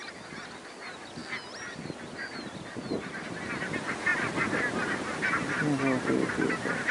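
A large flock of barnacle geese calling, a dense chatter of many short overlapping calls that grows louder toward the end.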